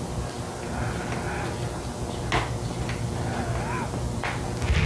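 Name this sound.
hex key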